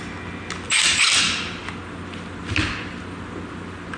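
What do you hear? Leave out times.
Sharp metallic clinks of hand tools on a differential carrier.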